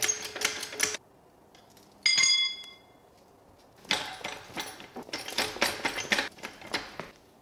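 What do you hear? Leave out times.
Hand tools working on a motorcycle engine mount: two spells of rapid metallic clicking and rattling, with a short ringing metal clink between them.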